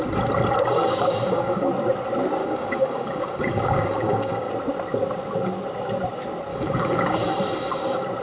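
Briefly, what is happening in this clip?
Scuba breathing through a regulator heard underwater.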